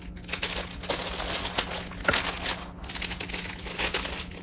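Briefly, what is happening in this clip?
Clear plastic protective wrap crinkling and tearing as it is cut and pulled off a tote bag's handles.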